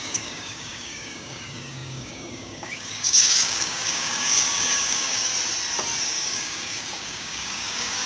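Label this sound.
power tool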